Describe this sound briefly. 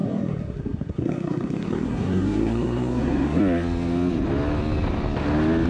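Honda CRF150R dirt bike's single-cylinder four-stroke engine running as it is ridden, its pitch rising and falling with throttle and gear changes.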